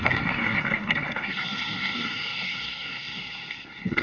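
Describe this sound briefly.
Scuba regulator breathing heard underwater.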